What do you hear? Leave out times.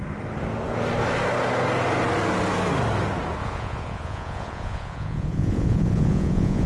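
1965 Chevrolet Impala SS with a 396 cubic-inch V8 driving past at speed.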